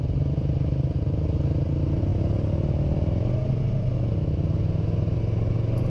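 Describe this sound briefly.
Sport motorcycle engine running at moderate revs while riding, its pitch mostly steady.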